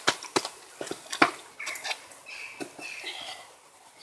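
A few sharp clicks and taps in the first second and a half, then faint high-pitched sounds near the middle.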